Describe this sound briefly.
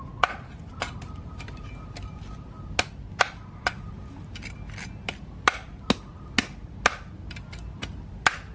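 Cleaver scraping the scales off a large fish on a wooden chopping board.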